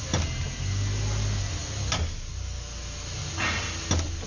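Three sharp metal clunks about two seconds apart from a Kubota RTV-X1140 cab door and its latches as the door is shut and tested, over a steady low hum.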